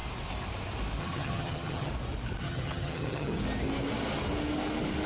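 City road traffic passing close by, led by the low, steady rumble of a heavy vehicle's engine, most likely a bus; a higher engine tone comes in about three and a half seconds in.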